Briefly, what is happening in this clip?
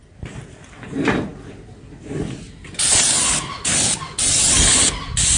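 Airless paint spray gun on an extension pole spraying paint onto roof tiles, hissing in short bursts as the trigger is pulled and released.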